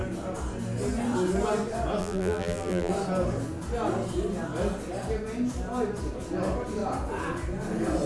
Steele, Essen, Deutschland - steeler treff
steeler treff, humannstr. 8, 45276 essen